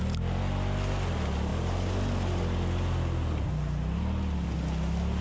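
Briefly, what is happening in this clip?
Polaris off-road buggy's engine running under load as it drives through mud, its revs dropping and climbing back up several times.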